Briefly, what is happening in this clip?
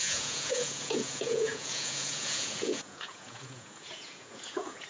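Onion, tomato and spice masala sizzling in hot coconut oil in a clay pot, with a wooden spatula scraping and knocking against the pot as it is stirred.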